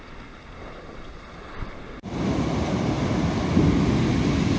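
Waves washing on the shore with wind on the microphone; about two seconds in it jumps to a much louder, steady rush of wind and surf.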